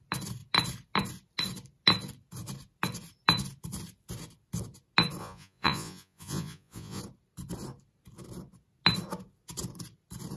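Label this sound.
mortar and pestle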